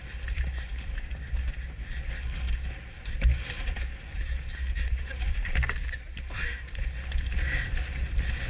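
Hoofbeats of a horse going at speed over frosty turf, heard from the saddle, with tack jingling and a steady low rumble on the microphone. A louder thump comes about three seconds in.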